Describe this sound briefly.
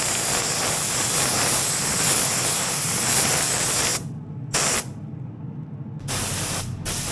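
Compressed-air gravity-feed paint spray gun spraying black paint: a steady hiss of air and atomised paint.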